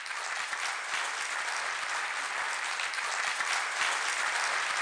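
Audience applauding: many people clapping steadily in a lecture hall.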